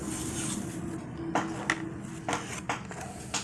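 Football trading cards handled and set down on a table: soft rustling, then several light, sharp taps in the second half.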